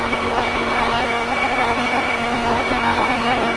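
Hot-air heat gun blowing steadily onto the HDMI port's solder joints, an even hiss with a low hum and a faint high whine, heating the solder so that it reflows.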